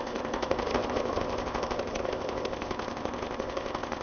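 Domestic sewing machine stitching steadily at speed through a quilt, a fast even rattle of needle strokes, while free-motion quilting along a ruler.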